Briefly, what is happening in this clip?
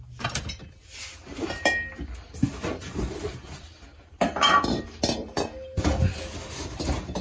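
Clicks and knocks of tools and parts being handled.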